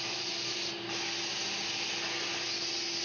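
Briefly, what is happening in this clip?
Automatic edge banding machine running: a steady whirring hiss from its motor-driven trimming units.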